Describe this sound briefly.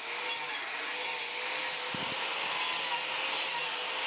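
Handheld angle grinder with an abrasive disc sanding and shaping hard red hardwood: a steady motor whine over a grinding hiss, its pitch wavering in a regular rhythm as the disc is pressed into the wood.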